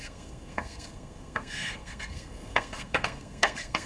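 Chalk on a blackboard drawing short strokes: a series of faint taps and brief scratches as lines are added to a diagram.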